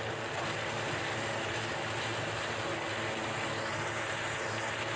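Green beans, potato, onion and tomato sizzling steadily in hot oil in a steel pan.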